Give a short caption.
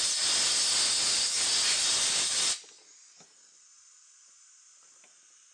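Aerosol can of electrical contact cleaner spraying onto a corroded plug connector. It comes as a run of short hisses with brief gaps, a knock.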